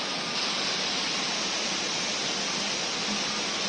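Steady rushing of falling water from the Rain Vortex, the indoor waterfall at Jewel Changi Airport, filling the hall with an even roar, with faint voices under it.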